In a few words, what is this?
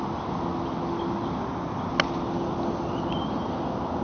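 golf putt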